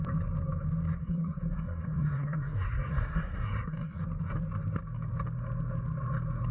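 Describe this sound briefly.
Onboard sound of a small electric Power Racing Series car racing: its motor and drivetrain make a steady drone with a constant whine, over a rumble of the wheels and chassis on asphalt.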